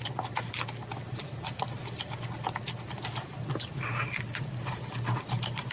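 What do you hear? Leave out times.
Close-miked eating: noodles slurped and chewed.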